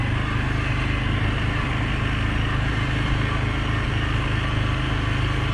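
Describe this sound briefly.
Suzuki KingQuad 750 ATV engine running steadily while the quad is ridden, with a faint whine that rises and falls.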